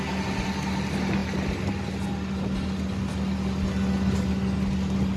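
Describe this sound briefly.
Auto-rickshaw riding at speed: the engine runs with a steady hum under a constant rush of road and wind noise.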